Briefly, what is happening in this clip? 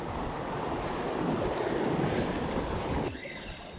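Sea waves washing against the rocks of a jetty, with wind buffeting the microphone.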